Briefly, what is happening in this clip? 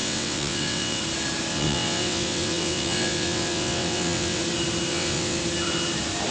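Plastic injection moulding machine running steadily with its mould clamped shut mid-cycle: a constant machine hum with a faint steady tone held through it.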